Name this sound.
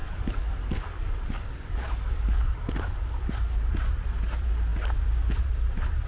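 footsteps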